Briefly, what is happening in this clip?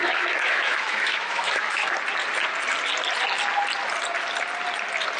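Audience and band members applauding.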